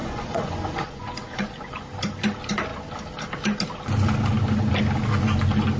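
A metal spoon clinking against a ceramic mug as a milky coffee is stirred, followed by a sharp clink near the end as ice cubes go into the mug. A steady low hum starts about four seconds in.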